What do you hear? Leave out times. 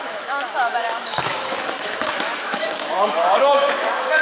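Futsal game in a sports hall: the ball is kicked and bounces on the hall floor again and again, among loud, indistinct shouts from players and spectators that come in bursts several times.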